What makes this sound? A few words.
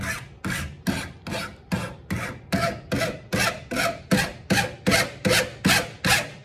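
metal file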